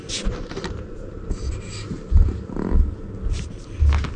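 Kittens moving about on a lap against the microphone: a few heavy low bumps and scratchy rustling of clothing fabric, with small clicks.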